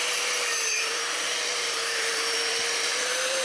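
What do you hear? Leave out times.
Electric angle grinder with an abrasive disc running steadily, grinding rust and brake dust off a rear brake drum and brake backplate.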